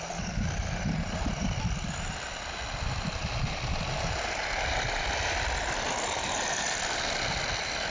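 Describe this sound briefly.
RC car running on tarmac.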